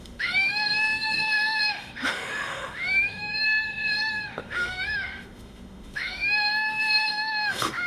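A screaming-monkey plush toy's sound box plays its recorded monkey screech as a dog mouths it: three long, high, steady shrieks, with short wavering cries between them.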